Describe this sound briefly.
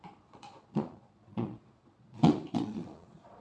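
Wooden knocks from board panels inside a box bed's storage compartment being fitted into place.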